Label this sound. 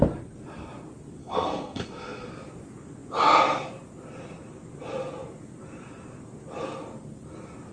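breathing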